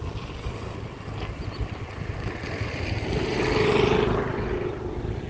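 A motor vehicle's engine passing by, swelling to its loudest about four seconds in and then fading, over a steady low rumble.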